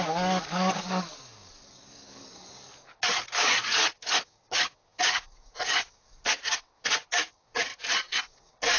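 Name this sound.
shovel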